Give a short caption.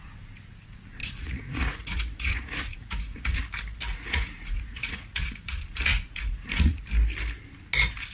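Close-up chewing of a mouthful of dulce de leche Zucaritas (sugar-frosted corn flakes) in milk.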